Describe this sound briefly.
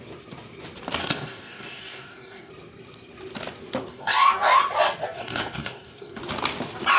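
Two aseel chickens fighting: scuffling feet and flapping wings.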